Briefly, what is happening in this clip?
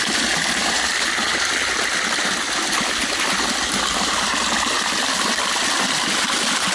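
Small fountain jets splashing steadily back into a shallow pool, a continuous rush of falling and splashing water.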